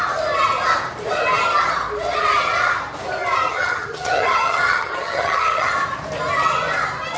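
A crowd of children shouting and cheering together in repeated swells, with hand-clapping.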